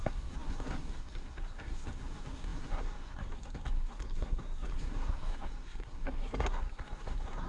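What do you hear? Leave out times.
Wind noise on the action camera's microphone, with mountain bike tyres running over dirt and loose stones and the bike rattling and clattering over roots and rocks during a fast downhill trail descent. Many short knocks and clicks sit on top of the continuous rush.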